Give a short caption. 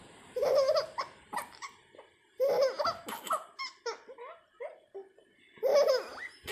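A baby laughing in a run of short bursts of giggles, with brief pauses between them.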